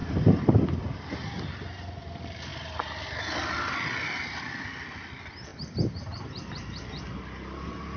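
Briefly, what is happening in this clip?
Steady low rumble of a moving vehicle with wind on the microphone, with a couple of low thumps.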